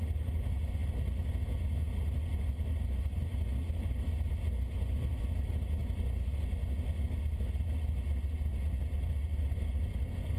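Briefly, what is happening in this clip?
1965 Plymouth Belvedere drag car's engine idling as the car rolls slowly, heard from inside the cabin. A steady low engine sound that holds even throughout.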